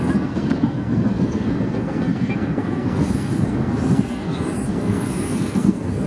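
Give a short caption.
Double-stack intermodal freight train's well cars rolling past, a steady rumble of wheels on rail with clickety-clack and repeated short high-pitched wheel squeals.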